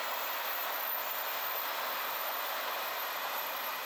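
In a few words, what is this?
train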